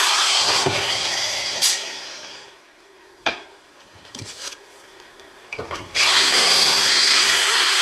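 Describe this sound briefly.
Woodworking power tools on pine boards: a miter saw motor whining through a cut.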